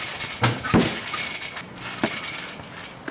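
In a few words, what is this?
trampoline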